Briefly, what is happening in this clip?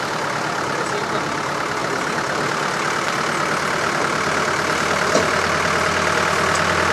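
Engine of a small tourist road train driving slowly toward and past, its engine note growing steadily louder as it comes close.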